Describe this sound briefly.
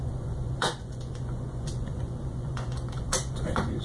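Sharp clicks and taps of small metal hardware and fingers on a black acrylic plate as it is handled during assembly: about five separate clicks.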